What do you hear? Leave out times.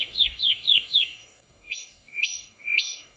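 Wild birds calling.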